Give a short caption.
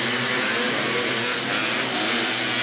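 A pack of Honda Odyssey and Pilot off-road buggies racing on a dirt track, several engines running together.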